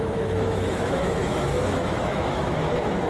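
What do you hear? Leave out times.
Large-scale garden model train, a diesel-outline locomotive pulling freight cars, rolling past close by on a curved track with a steady running noise.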